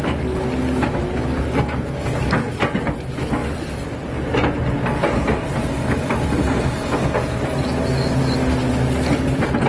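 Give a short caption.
KATO crawler excavator's diesel engine running steadily under load, heard from inside the cab, as the bucket digs wet pond-bottom mud. Scattered knocks and clanks come from the working arm and bucket.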